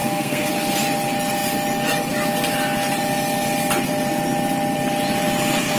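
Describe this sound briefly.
Railway level-crossing warning bell sounding continuously at two steady pitches while the crossing stays closed for an approaching train, with an engine running underneath.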